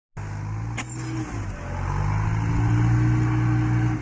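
Tractor engine working under load while it drags trees, a steady hum that grows louder through the middle and drops back just before the end. A single sharp click about a second in.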